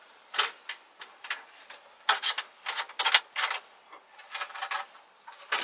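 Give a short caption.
Irregular clicks, knocks and scraping as a gas hob is handled and fitted into its cutout in a solid wood worktop.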